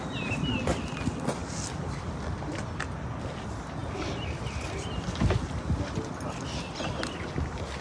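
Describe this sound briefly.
Outdoor ambience dominated by a steady low rumble of wind on the microphone, with a few light knocks and faint voices in the background.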